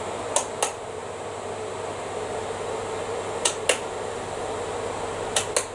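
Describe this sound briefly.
Tecnos KI-W289 wall-mounted electric fan running with a steady whir and hum.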